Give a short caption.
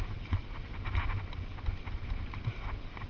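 Wind rumbling on a body-worn action camera's microphone.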